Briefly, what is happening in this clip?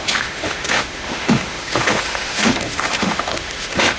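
Footsteps of a man walking away, an uneven series of short steps.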